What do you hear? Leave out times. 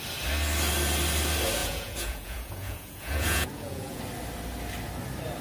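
Industrial overlock sewing machine stitching elastic waistband tape onto knit fabric, running in short bursts with a low motor hum and a hiss.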